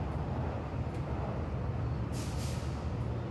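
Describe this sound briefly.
Refurbished Metro-Cammell electric multiple-unit train on the MTR East Rail Line running along the track, heard from on board as a steady low rumble.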